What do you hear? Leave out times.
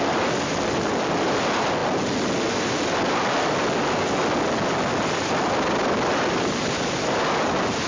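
Loud, steady rush of freefall wind blasting across a camera microphone during a skydive.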